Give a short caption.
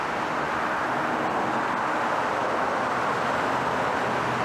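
Embraer E175 regional jet's turbofan engines at taxi power: a steady jet rush.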